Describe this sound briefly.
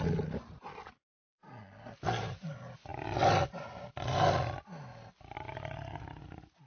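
Jaguar roaring and growling in a run of separate rough, hoarse calls.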